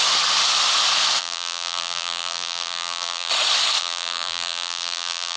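Marinated beef and chicken sizzling on a hot electric grill plate, a steady hiss, with a couple of light clicks from metal tongs turning the meat.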